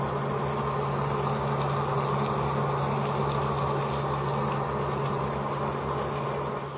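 Lemon-and-sugar syrup at a rolling boil in a stainless steel pot, bubbling steadily and fading a little near the end.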